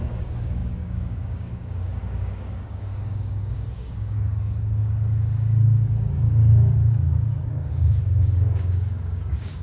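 A low rumble that swells from about four seconds in and eases near the end.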